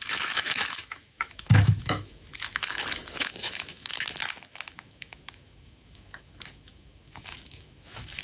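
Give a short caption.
Crinkling and tearing of printed plastic lollipop wrappers being peeled off by hand, in several stretches with short pauses between.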